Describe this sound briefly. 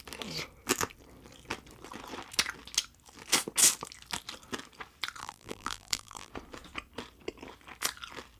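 Close-up crunching and chewing of butter-grilled dohwa shrimp heads: the crisp shells crack in quick, irregular crackles, with a few louder crunches.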